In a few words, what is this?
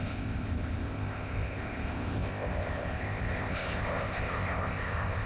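vehicle engine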